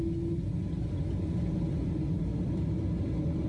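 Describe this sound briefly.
Cabin noise inside a Boeing 777-200 rolling on the ground after landing.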